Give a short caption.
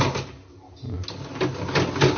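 Computerized embroidery machine stitching at speed: a fast, steady needle clatter over a low motor hum.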